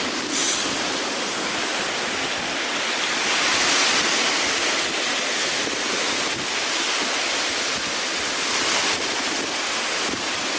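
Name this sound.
ocean waves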